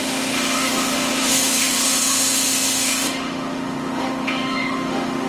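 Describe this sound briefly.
SP&S 700, a 4-8-4 steam locomotive, starting away and accelerating hard.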